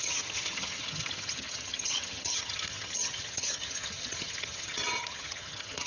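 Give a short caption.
Sliced onions sizzling in hot oil in a metal kadai, being fried until reddish-brown.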